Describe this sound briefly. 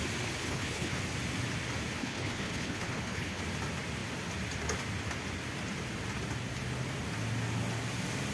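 Steady rain falling onto puddles and waterlogged ground: an even hiss.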